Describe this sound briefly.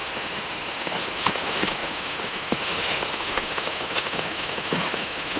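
Rain falling on leaves and ground: a steady hiss with scattered drops and irregular knocks throughout.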